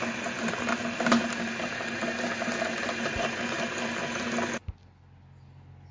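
Meat grinder motor running with a steady hum and scattered clicks as it grinds bouncy balls into crumbs. It cuts off suddenly about four and a half seconds in, leaving a faint low hum.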